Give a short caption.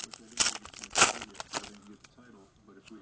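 Foil trading-card pack wrapper being torn open and crinkled by hand.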